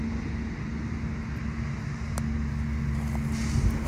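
A motor running steadily: a low rumble with a constant hum.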